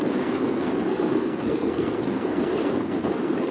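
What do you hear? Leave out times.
Steady road noise of a car travelling at highway speed, mostly tyre roar with wind noise over it.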